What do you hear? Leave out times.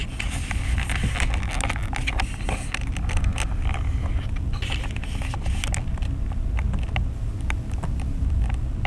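Steady low rumble of a moving vehicle with wind on the microphone.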